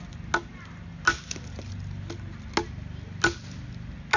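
Machete blade chopping into a dead branch laid across a log: six sharp chops at an uneven pace.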